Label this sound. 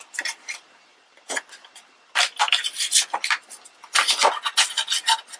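paper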